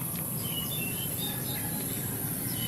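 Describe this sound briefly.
Rural outdoor ambience: small birds chirping on and off, over a steady high-pitched insect buzz.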